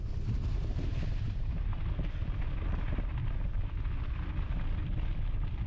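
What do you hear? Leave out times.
Wind buffeting the microphone in a steady heavy rumble while a hardtail mountain bike is ridden along a trail, with frequent clicks and rattles from the bike throughout.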